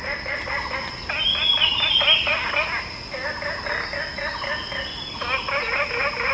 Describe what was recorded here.
Frog sounds, In the woods, Faced with ecological pool, Zoom H2n MS+XY